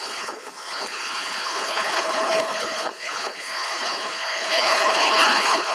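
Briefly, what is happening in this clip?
Jet aircraft engines running at an airport, heard at a distance: a steady whine over a broad rushing noise that grows gradually louder.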